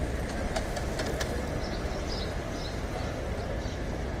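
Steady wind rush and tyre noise on the microphone of a camera riding along on a moving bicycle, heaviest in the low end, with a few light clicks and rattles in the first second and a half.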